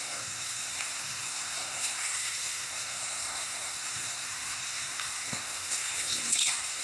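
Chopped vegetables sizzling gently in a kadai over a low gas flame, a steady soft hiss of sautéing. A few faint clicks and one sharper clatter about six and a half seconds in.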